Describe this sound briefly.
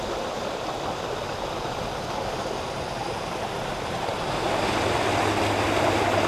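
Small creek cascading over rocks beneath snow and ice.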